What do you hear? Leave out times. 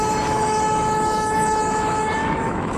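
Train's locomotive horn sounding.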